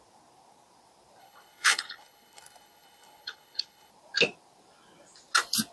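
Parts of a rotating jewelry organizer clicking and knocking together as they are handled during assembly: a sharp click about one and a half seconds in, a few faint ticks, a duller knock, then two more clicks near the end.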